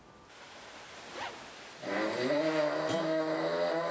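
A man snoring heavily in his sleep: after a short rising swish, one long, loud snore begins about two seconds in and holds a steady pitch. A doctor puts this snoring down to a deviated nasal septum that forces him to breathe through his mouth.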